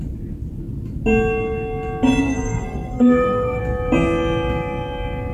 Sound effects > Other mechanisms, engines, machines
A grandfather clock's half hour chime.